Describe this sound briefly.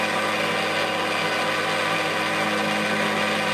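The motor of a Quorn tool and cutter grinder running steadily, spinning a coarse straight grinding wheel: an even hum with a high whine that does not change in pitch or level.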